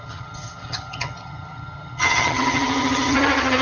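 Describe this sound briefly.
Wood lathe spinning a dry cedar block while a hand-held turning tool cuts into it, over the lathe's steady low hum. The cutting comes in bursts: two short cuts.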